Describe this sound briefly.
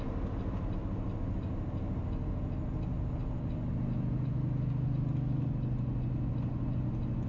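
Semi-truck engine and road noise while driving: a steady low engine tone that shifts in pitch a few times.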